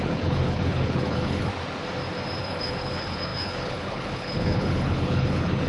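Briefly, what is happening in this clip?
A 4.8 m roller core veneer dryer running.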